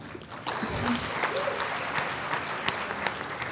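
Audience applauding, a dense patter of many hands that starts about half a second in, holds steady, and begins to fade near the end.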